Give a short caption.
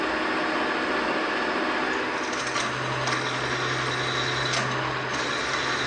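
Monarch 10EE lathe running steadily with many even tones, while a drill held in the tailstock is fed into the spinning billet.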